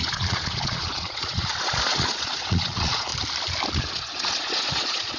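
Shallow water sloshing and splashing as a fine net is dragged through it to catch small fish, a steady wash with irregular low knocks.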